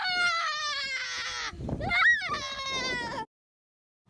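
A child screaming in two long, high-pitched wails without words, the first sliding down in pitch and the second rising then falling. The sound cuts off abruptly about three and a half seconds in.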